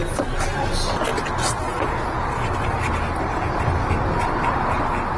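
A few sharp metallic clicks and clinks from hand tools at work on the bolts, bunched in the first two seconds with the loudest about two seconds in, then a low steady background.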